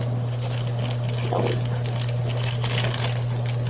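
Plastic zip-top bag filled with water crinkling and rustling faintly as it is handled, with a few light clicks near the middle, over a steady low hum.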